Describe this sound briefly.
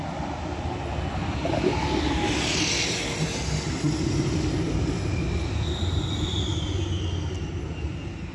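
A city tram running with a steady low rumble, overlaid by high whines that slide down in pitch several times.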